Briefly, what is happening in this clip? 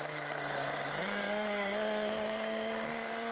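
Two-stroke SH .21 nitro engine in a Turnigy Rumble 1/8 buggy running with its high speed needle set too rich.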